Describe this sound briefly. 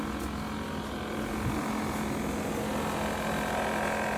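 A leaf blower's motor running steadily at constant speed, a continuous droning hum with no change in pitch.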